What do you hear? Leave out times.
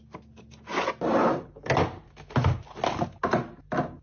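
Close-up food-handling sounds: sharp clicks and knocks as food is set into clear plastic storage containers, with stretches of plastic packaging rustling and crinkling.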